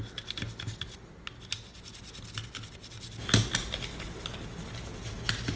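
Cleaning brush scrubbing inside a Glock 22's polymer lower frame: faint, quick scratchy scrapes and ticks, with a sharper click about three and a half seconds in and another near the end.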